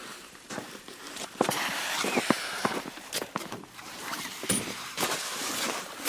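Boots crunching on packed snow, with fabric rustling: an irregular run of crunches and knocks that gets busier about a second in.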